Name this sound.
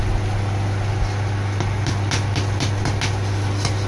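stick tapping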